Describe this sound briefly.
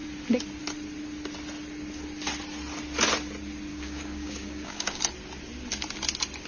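Scattered light clicks and crinkles of plastic snack packets and a plastic shopping basket being handled, over a steady low hum.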